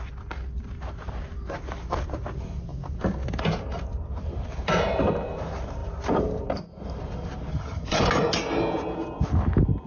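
Metal clinking and clanking as a steel pin is handled in a snow plow's push-frame mount. Light clicks are scattered through, with a sharp ringing clank about five seconds in and a cluster of louder clanks around eight seconds.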